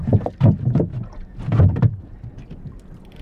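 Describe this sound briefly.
Small wooden fishing boat on open water.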